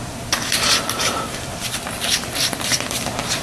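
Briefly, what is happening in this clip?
Hands working a small flashlight into a fabric headband holder: a run of light plastic clicks and scratchy rubbing.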